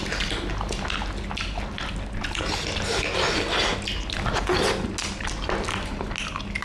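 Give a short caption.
Close-up eating sounds of people eating meat curry and rice by hand: wet chewing, lip-smacking and many short clicks as meat is bitten off the bone.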